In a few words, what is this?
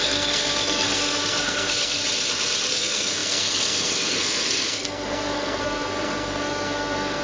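disc sander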